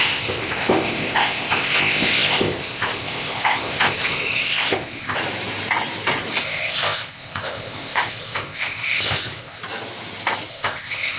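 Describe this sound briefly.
Automated switch assembly machine running: a steady hiss of compressed air from its pneumatic actuators, broken by many quick clacks and knocks as the tooling moves and closes on the switch parts.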